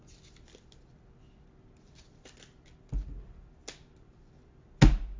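Trading cards being handled and sorted on a table: mostly quiet, with a few soft knocks and clicks and a louder knock and rustle about four and a half seconds in.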